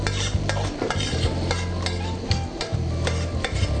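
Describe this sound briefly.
Metal spoon and fork clattering and scraping in a copper pan as linguine with scampi is stirred and gathered together, many quick irregular clinks over the sizzle of the sauce on the burner.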